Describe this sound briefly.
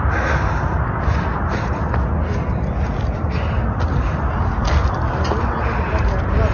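A climber's heavy, out-of-breath breathing close to the microphone after a steep ascent, over a steady low rumble.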